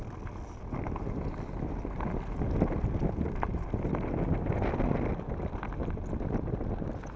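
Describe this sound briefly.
Wind buffeting the microphone over the steady rumble of a Blokart land yacht rolling across a hard, dry lakebed, with scattered clicks and rattles.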